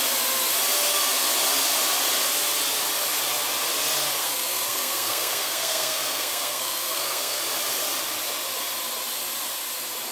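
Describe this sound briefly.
Parrot AR.Drone quadcopter hovering: its four electric motors and propellers whirring in a steady buzzing whine, pitch wavering slightly as it holds position.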